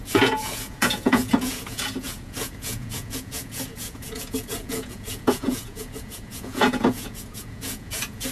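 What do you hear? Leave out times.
Objects handled on a wooden workbench: a quick run of light clicks and rubbing, broken by sharper knocks.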